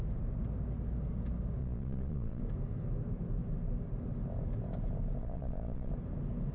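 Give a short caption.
Cabin sound of a Suzuki Ignis with a 1.2-litre four-cylinder petrol engine, driving at low town speed: a steady low engine and road rumble.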